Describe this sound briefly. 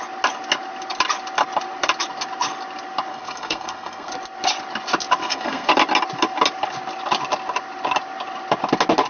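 A 1¼-inch spade bit turned by hand with a Leatherman Skeletool CX multitool, boring into a wooden board: a rapid, uneven run of clicks and scrapes as the bit cuts and the hex shank works in the driver. A steady faint high hum runs underneath.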